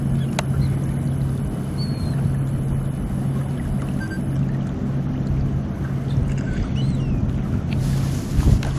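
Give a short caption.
Shallow sea water lapping and splashing around a wader's legs, with small scattered splashes, over a steady low hum.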